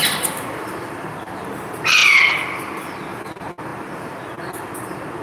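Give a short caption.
Alexandrine parakeet giving three short, harsh squawks, each sliding down in pitch.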